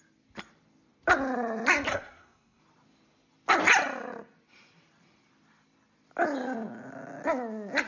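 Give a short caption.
Small black-and-tan dog growling and barking around a chew bone held in its mouth, in four drawn-out bouts, each sliding down in pitch, the last the longest.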